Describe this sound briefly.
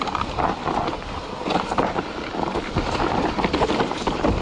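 Wind buffeting the microphone over the rumble of an electric mountain bike rolling fast down a dirt trail covered in dry leaves, with tyres crunching and the bike rattling and knocking over roots and bumps.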